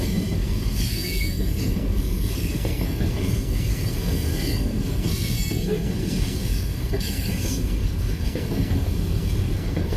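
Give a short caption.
Loaded coal train's hopper cars rolling steadily past a grade crossing: a continuous low rumble of steel wheels on rail, with brief high-pitched screeches now and then.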